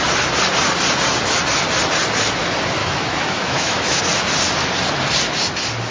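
Sandpaper rubbed by hand up and down a new wooden axe handle, in quick back-and-forth strokes that stop near the end with a small click.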